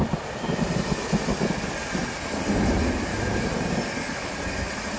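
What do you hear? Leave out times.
Heavy rain falling steadily.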